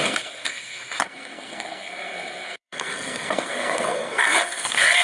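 Skateboard wheels rolling on rough concrete, broken by a few sharp clacks of the board. A louder scraping, clattering stretch comes near the end. The sound cuts out abruptly twice.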